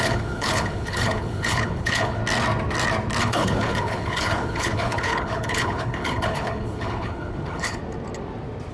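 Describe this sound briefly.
Wrench turning the adjusting nut down the threaded rod of a conveyor belt cleaner's spring tensioner, compressing the coil spring to raise the secondary cleaner blades against the belt.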